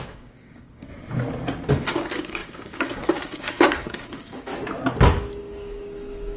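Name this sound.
desk handling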